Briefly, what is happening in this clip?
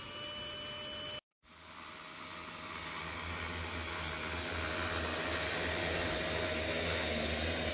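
Jetzt V10 PRO UV corded dust-mite vacuum cleaner switched on: its motor spins up with a rising whine.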